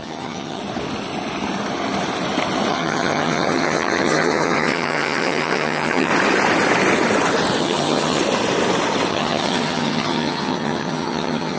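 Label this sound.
rushing water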